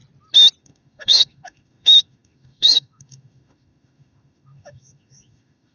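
Francolin giving five short, shrill calls in a steady series, about one every three-quarters of a second.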